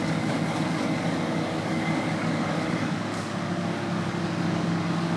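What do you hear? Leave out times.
Flatbed tow truck's engine running steadily while its winch pulls a car up the tilted bed.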